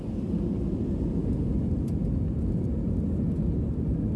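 Airbus A320 engine and rolling noise heard inside the cabin as the airliner taxis onto the runway: a steady low rumble that swells slightly about half a second in and then holds level.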